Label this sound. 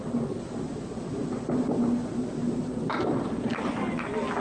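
bowling pins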